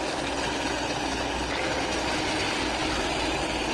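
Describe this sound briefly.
Small automatic submersible bilge pump running steadily inside a plastic sump box while a garden hose sprays into it on a shower setting, the pump discharging water out through its outlet as fast as it comes in.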